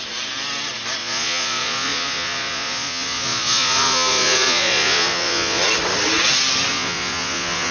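Snow quads' engines running and revving as two riders ride across snow, the pitch rising and falling. The revving is loudest about halfway through.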